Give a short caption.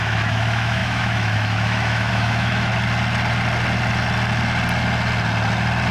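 Universal 445 DT tractor's three-cylinder diesel engine running steadily under working load as it pulls a boom sprayer.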